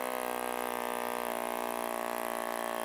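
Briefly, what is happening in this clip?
1947 HP Series I 3.5cc spark-ignition two-stroke model aero engine running flat out with its propeller. Its pitch wavers up and down as the fuel runs low.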